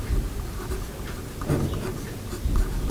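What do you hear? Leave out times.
Pen writing on a paper workbook page in faint, short strokes.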